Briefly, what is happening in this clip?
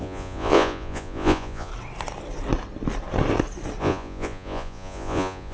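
Close-miked crunching of frosty, crumbly ice being bitten and chewed.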